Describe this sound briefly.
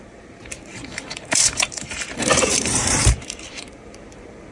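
Comic books being handled and flipped through in a storage box: rustling and scraping with scattered clicks.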